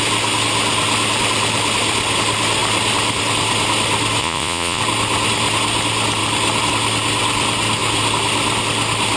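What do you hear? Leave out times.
Cat MT765C track tractor's engine running steadily under load while it drives the Kinze 1050 grain cart's unloading auger, with shelled corn pouring into a semi trailer.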